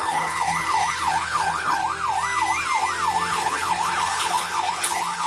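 Ambulance siren in a fast yelp, its pitch sweeping up and down about three times a second, heard from inside the ambulance over a steady low hum.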